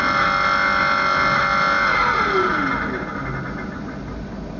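Spectral MM automatic milling machine's motor whining steadily, then winding down with a falling pitch about two seconds in and fading as the machine reaches the end of its cycle.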